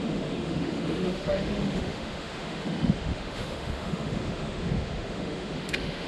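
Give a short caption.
Wind buffeting an action camera's microphone: a low, steady rumble with irregular louder gusts.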